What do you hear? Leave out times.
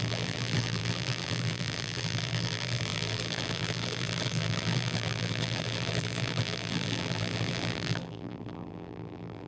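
Märklin model trains running on metal track, a steady rumbling whir of small motors and wheels.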